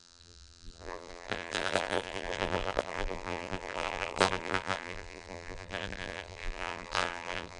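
Wood campfire crackling and popping under an aluminium mess tin of water being heated: dense, irregular sharp pops that start about half a second in, with a few louder snaps.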